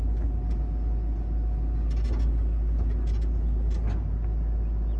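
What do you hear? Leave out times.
Tata Hitachi 120 hydraulic excavator's diesel engine running steadily under load, heard from inside the cab as a deep, constant rumble.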